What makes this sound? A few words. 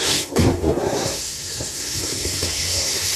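inflatable deflating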